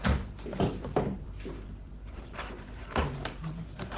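Clear plastic cake tray and its snap-on lid being handled on a countertop: a few light plastic clicks and taps as the lid is worked loose and lifted, the sharpest about three seconds in.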